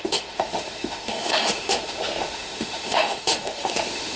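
Kitchen knife cutting garlic cloves in half on a cutting board: several sharp knocks of the blade on the board at uneven intervals.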